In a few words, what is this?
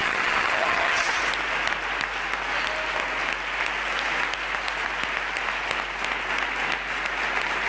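applause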